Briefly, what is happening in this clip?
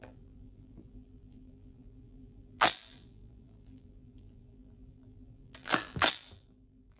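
AR-15 rifle in .350 Legend being cycled by hand to chamber rounds from its magazine in a feed test, the action making sharp metallic clacks.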